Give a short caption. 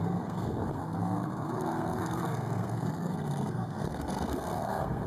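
Several demolition derby car engines running and revving together, their pitch repeatedly rising and falling as the cars accelerate and back off.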